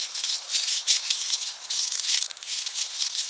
Sound effects > Natural elements and explosions
Rusting in autumn leaves on the grass. Recorded with a Rode NTG-3.